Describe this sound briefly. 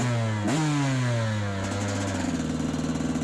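Yamaha two-stroke dirt bike engine running under way, revs climbing.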